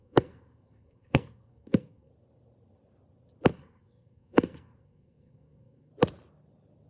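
A thin wooden stick whacking a vinyl freestanding punching bag: about seven sharp smacks at irregular intervals, some in quick pairs.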